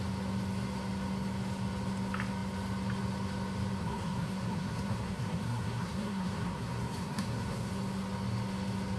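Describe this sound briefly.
Steady low machine hum, as of a running fan or appliance motor, holding an even pitch and level throughout, with a few faint small ticks.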